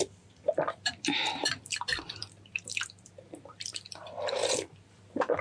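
A few wet slurps of hot La Paz batchoy noodle soup, close to the microphone, with small clicks between them.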